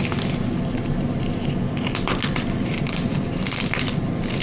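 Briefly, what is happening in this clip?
Blocks of gym chalk crushed and squeezed by hand.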